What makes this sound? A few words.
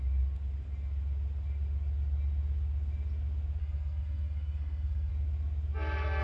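train horn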